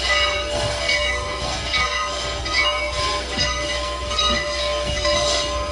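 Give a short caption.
Steam locomotive No. 89, a 2-6-0, running slowly tender-first with a steady rumble and a faint regular beat.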